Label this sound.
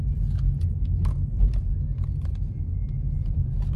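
car interior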